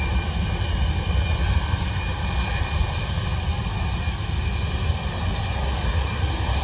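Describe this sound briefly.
Airbus A319's twin jet engines at takeoff thrust during the takeoff roll.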